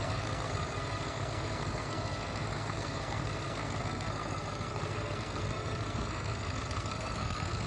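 Ford 7.3L Power Stroke turbo-diesel V8 idling steadily, heard close up in the open engine bay while it warms up after a cold start.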